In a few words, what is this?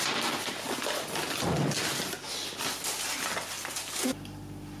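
wrapper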